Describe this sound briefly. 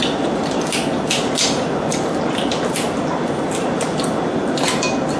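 Cooked lobster shell being cracked and picked apart by hand.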